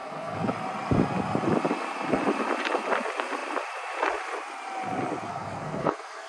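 Altec digger derrick working its boom hydraulics, with the truck's 6.7L Cummins diesel running to drive the pump while the winch line is let down from the boom tip. There is a faint whine in the middle, and wind gusts buffet the microphone.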